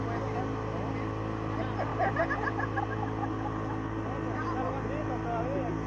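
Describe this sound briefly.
Boat's two-stroke outboard motor running steadily under way, with passengers' voices over it.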